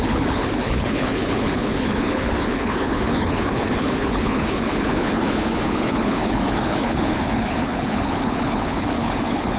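Electric fan in a wire-caged frame running steadily with an even rush of air, blowing the loose skins off shallot seed bulbs as they are poured down through its airflow.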